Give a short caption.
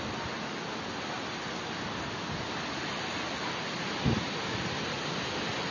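Torrential rain in a steady, heavy rush.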